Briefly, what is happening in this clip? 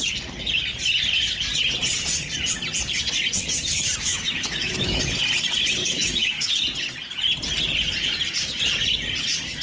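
A flock of budgerigars chirping and chattering continuously, many birds calling at once.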